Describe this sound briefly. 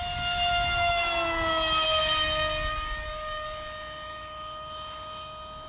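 Radio-controlled F-5 Tiger model jet flying, its engine a steady high whine. The pitch sweeps down on each flyby.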